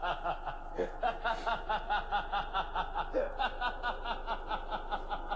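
A man laughing hard: a long, unbroken run of quick, even giggles, about five a second.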